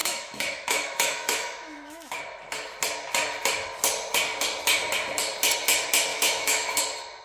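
Hammer blows on a steel gate frame, a quick steady run of about three to four a second, each strike leaving the metal ringing. They fade and stop near the end.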